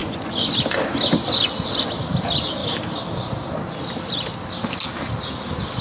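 Small birds chirping and twittering with short repeated calls, and a single sharp click about four and a half seconds in.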